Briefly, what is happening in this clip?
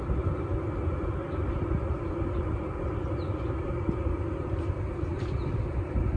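Outdoor ambience: a steady low rumble with a few faint, short bird chirps.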